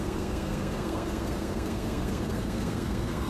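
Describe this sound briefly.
Steady mechanical hum and rushing noise on the open deck of a berthed cruise ship, the Queen Mary 2.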